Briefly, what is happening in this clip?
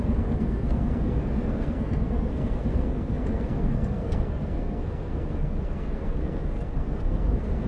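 Steady drone of a semi-truck's diesel engine with tyre and road rumble, heard inside the cab while cruising at road speed.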